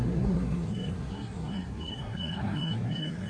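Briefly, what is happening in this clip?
Busy street traffic: motor scooters and cars pass.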